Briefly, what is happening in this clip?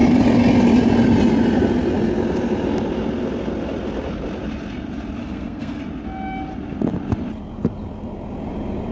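Express train's LHB passenger coaches rolling past on the track.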